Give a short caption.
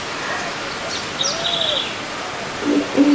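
Birds chirping and calling, faintly.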